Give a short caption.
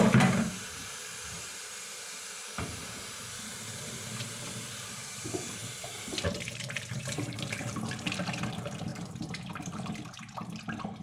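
Kitchen faucet running into the sink as chopped cabbage is rinsed.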